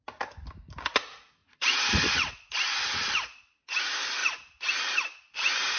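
Ryobi P238 One+ brushless impact driver running free in the air on a small basic battery, triggered five times in short runs, its motor whine rising and falling with each run. A few sharp clicks come first as the battery is seated.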